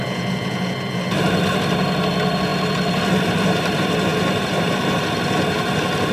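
Small metal lathe running steadily with a parting tool cutting through a spinning part, the final stage of parting it off. About a second in, the sound becomes fuller and noisier.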